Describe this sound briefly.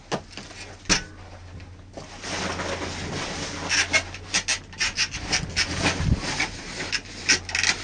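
Steel shovel scraping and scooping through a pile of sand and cement on a dirt floor.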